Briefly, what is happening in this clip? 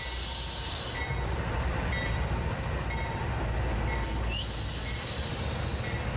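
A diesel-hauled freight train of boxcars rolling slowly past close by, with a steady low rumble from the locomotive and wheels.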